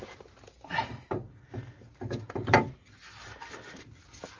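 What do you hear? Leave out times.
A new brake disc being slid over the wheel hub and seated by hand: a few sharp metal knocks and clunks with handling scrapes between them.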